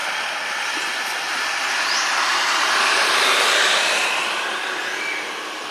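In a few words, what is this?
ambient noise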